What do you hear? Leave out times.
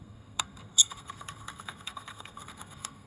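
Peach-faced lovebird eating at a cage seed cup: long runs of rapid small clicks and crunches from husking seeds.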